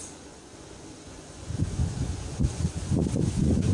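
Wind gusting across the microphone, a low, uneven rumble that starts a little before halfway through and comes and goes in gusts.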